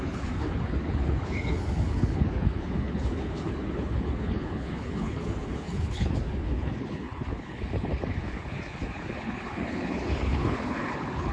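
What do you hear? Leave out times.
Articulated low-floor electric trams running past on street track, a steady low rumble of wheels on rail, mixed with passing road traffic.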